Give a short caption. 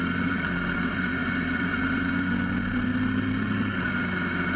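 Motorcycle engine on a track, recorded on board with wind rushing over the microphone.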